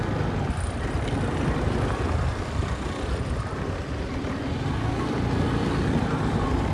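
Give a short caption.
Steady low rumble of outdoor vehicle noise, starting abruptly.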